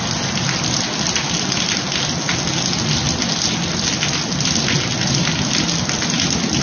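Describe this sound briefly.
Steady rain falling, a dense, even patter of many small drops.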